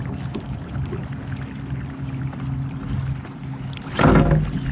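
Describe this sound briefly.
Knocks and bumps against a plastic fishing kayak as the angler shifts in his seat and handles his rod. A low steady hum runs underneath.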